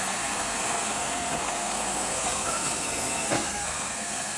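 LMS Black 5 (5MT) 4-6-0 steam locomotive running light past the platform, giving off a steady hiss of steam. One sharp knock comes about three and a half seconds in.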